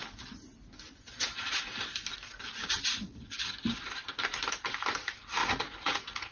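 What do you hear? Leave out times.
A square sheet of origami paper being folded and creased by hand as its folds are reversed: irregular crackling and rustling of stiff paper, in short bursts with brief pauses.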